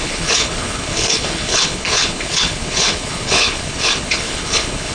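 A carving knife paring small shavings off a wooden duck decoy's bill by hand: a quick run of short, crisp scraping cuts, about two a second.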